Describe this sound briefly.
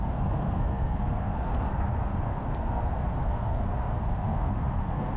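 A car being driven: steady low road and wind noise.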